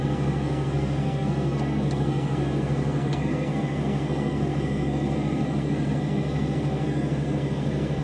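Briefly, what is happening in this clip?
New Holland TC35 compact tractor's diesel engine running steadily at a constant speed while the backhoe is worked. A few short, sharp clicks and knocks sound over the engine now and then.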